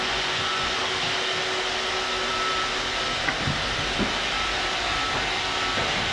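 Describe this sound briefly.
iRobot Roomba robot vacuum running.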